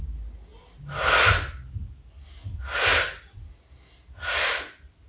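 A woman breathing audibly while exercising: three strong breaths about a second and a half apart, with quiet between them.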